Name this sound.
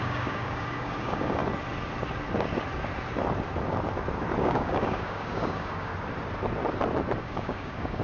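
freight train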